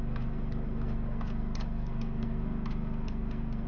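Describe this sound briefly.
Light clicks and taps of a palette knife against a wooden paint palette while paint is mixed, over a steady mechanical hum in the room.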